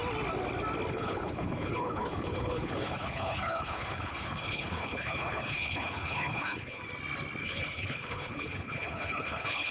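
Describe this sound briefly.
Engine and road noise of a moving bus, heard from inside the bus, with a voice sounding over it.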